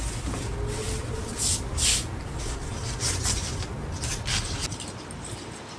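Cut eucalyptus and fern sprigs rustling, and a hand brushing over floor tiles, as the greenery is laid out. The sound comes as several short, sharp rustles over a low steady rumble that fades out near the end.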